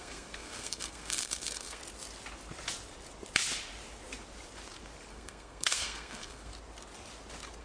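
Newly lit kindling fire of birch bark and small twigs crackling with irregular pops, while thin twigs are laid on by hand, giving a few louder snaps and rustles about one and a half, three and a half and five and a half seconds in.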